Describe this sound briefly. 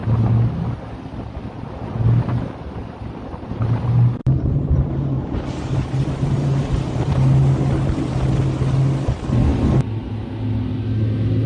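Triple Yamaha 425 V8 outboards on a Regulator 37 center console running at speed, with wind on the microphone.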